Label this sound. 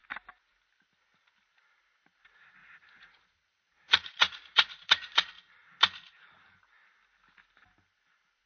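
paintball marker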